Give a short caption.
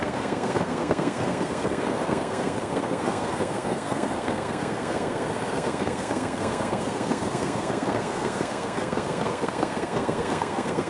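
Steady rolling noise of a moving passenger train, with the rush of wind at an open coach window.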